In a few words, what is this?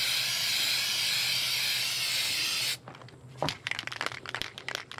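spray can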